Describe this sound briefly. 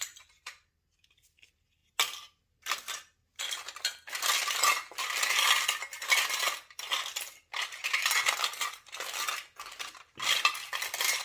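Small plastic toy dishes, utensils and doll furniture clattering and clinking against each other as hands rummage through a pile of them.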